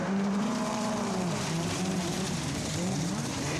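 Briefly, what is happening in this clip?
A pack of folkrace cars racing together on a dirt track: several engines revving hard at once, their pitches rising and falling over one another as the drivers shift and lift.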